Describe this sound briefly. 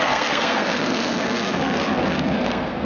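Belgian F-16 Fighting Falcon's jet engine, loud and continuous as the fighter flies overhead, with afterburner lit.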